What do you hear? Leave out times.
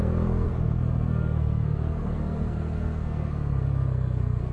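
Bajaj Dominar 400's single-cylinder engine running under way.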